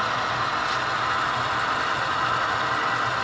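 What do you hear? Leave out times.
HO scale model diesel locomotives running along the layout's track: a steady mechanical whir and rattle from their motors, gears and wheels.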